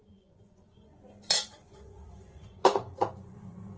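Metal spoon clinking against the dishes while salad is served: one clink about one and a half seconds in, then two close together about three seconds in.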